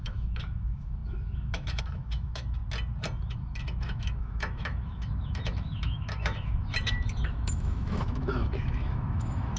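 Quick, irregular metal clicks and ticks of a wrench working at a rear brake caliper, loosening the pad retaining pin, over a steady low rumble.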